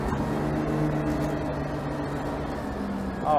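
Detroit Diesel 6V92 two-stroke V6 diesel in a 1955 Crown Firecoach fire engine, running steadily as the rig drives along, with road and wind noise in the open cab.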